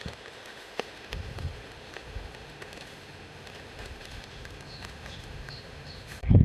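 Wood fire crackling inside a steel camping fire box, with sharp irregular pops over a steady hiss. A few faint bird chirps come in near the end, and a loud low thump follows just before the end.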